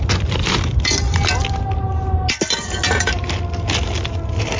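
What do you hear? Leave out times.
Footsteps crunching on railway track ballast, with loose stones clicking and clinking underfoot in an irregular run of sharp crunches.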